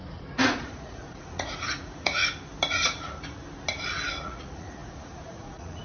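A kitchen utensil clinking and scraping against metal cookware, about six sharp ringing knocks over a few seconds, the first the loudest.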